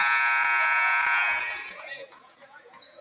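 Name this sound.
scoreboard horn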